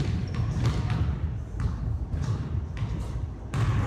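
A basketball bouncing on a gym's hardwood floor: several irregular thuds that echo in the large hall, over a steady low rumble.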